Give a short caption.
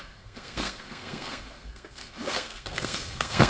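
Rustling of bedding and a zippered fabric pencil case being opened, with small clicks and rattles as a hand rummages through the pens inside.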